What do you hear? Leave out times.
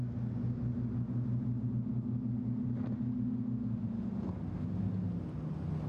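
Outboard motors on center-console boats running hard through rough water, the engine note shifting in pitch as boats pass and change throttle. Waves, spray and wind on the microphone run underneath.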